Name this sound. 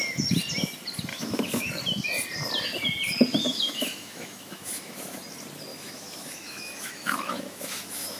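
dog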